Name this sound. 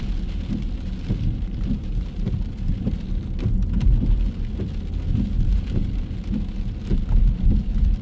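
rain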